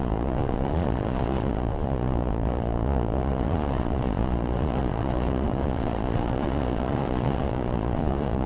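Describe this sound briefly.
Steady rushing wind buffeting the action camera's microphone during a paraglider flight.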